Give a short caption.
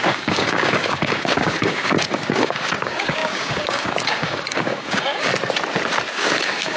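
Footsteps of trail runners on a rocky dirt path, a quick irregular run of crunching steps and taps from trekking poles striking the ground.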